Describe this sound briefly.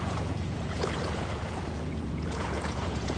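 An engine running steadily with a low hum, under wind and water noise, with a few faint ticks.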